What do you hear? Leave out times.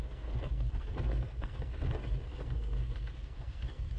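Wind buffeting the microphone on a moving bicycle as a heavy low rumble.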